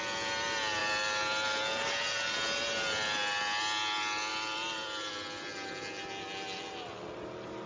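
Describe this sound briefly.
Motorcycle engines in clips cut together. First an engine keeps rising and falling in pitch as it revs and changes speed.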